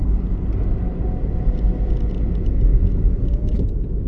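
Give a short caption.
JAC T50 SUV's 1.6-litre 16-valve four-cylinder engine and tyres as the car pulls away and drives, a steady low rumble.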